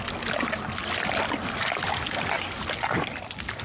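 Bare feet squelching and splashing through wet mud in irregular steps.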